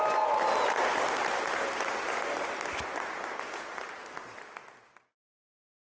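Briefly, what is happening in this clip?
A congregation applauding.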